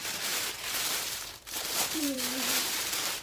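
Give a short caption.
Tissue paper rustling and crinkling as it is handled and unfolded, in uneven swells.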